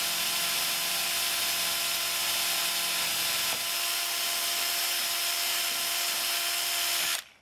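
Power drill running steadily with a steady whine as its bit bores through fiberglass tube. The deep part of the sound fades about four seconds in, and the drill stops suddenly near the end.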